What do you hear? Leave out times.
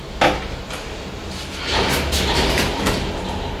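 Scattered sharp knocks and taps as a licence plate and a tool are handled against a Jeep Renegade's tailgate, about half a dozen in all.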